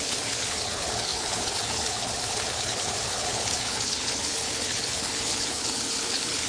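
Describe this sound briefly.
Meatballs sizzling in hot oil in a nonstick frying pan, a steady loud hiss.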